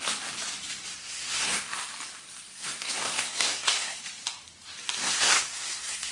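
Clear plastic wrap crinkling and rustling in irregular bursts as plastic-wrapped metal bars are handled.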